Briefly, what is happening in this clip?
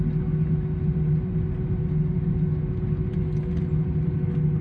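Cabin noise inside an Airbus A320 on the ground: the jet engines idling, a steady low hum with a steady higher tone over it.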